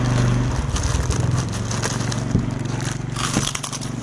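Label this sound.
spoon and plate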